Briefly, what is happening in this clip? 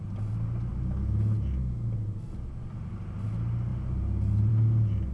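Truck engine running low while the vehicle moves slowly, heard from inside the cab, with a faint regular ticking throughout.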